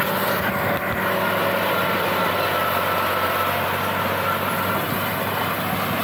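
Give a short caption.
A 480 tractor's diesel engine running steadily while it drives a reaper binder that is cutting wheat.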